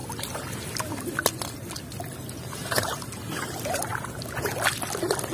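Fishing net being dragged through shallow water over mud: faint sloshing and small splashes, with scattered light clicks.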